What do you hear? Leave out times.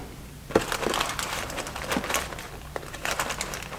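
Paper food wrapper crinkling in two spells as it is handled.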